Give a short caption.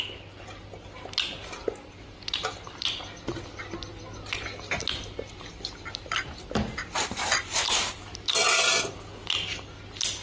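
Dog eating from a steel pot: irregular chewing and biting with many short, sharp clicks as it takes pieces of chicken and rice noodles.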